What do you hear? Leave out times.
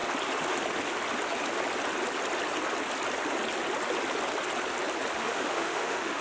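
Shallow stream rushing over rocks, a steady rush of water.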